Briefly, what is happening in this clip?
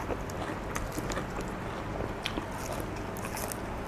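Close-miked chewing of spicy pork salad and raw herbs, with many short wet mouth clicks and small crunches.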